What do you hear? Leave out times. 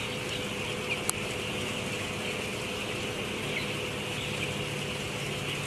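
Steady chorus of many broiler chicks peeping together, over the steady hum of the poultry house's ventilation fans.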